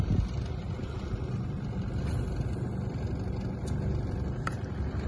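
Small fishing boat's gasoline outboard motor idling steadily, with a couple of light ticks near the end.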